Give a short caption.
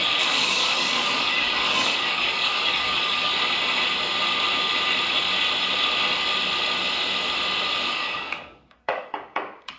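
A 2x72 belt grinder runs steadily while a steel knife tang is pressed against the belt to grind a slight taper.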